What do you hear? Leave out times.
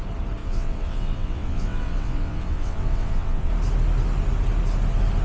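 Road traffic.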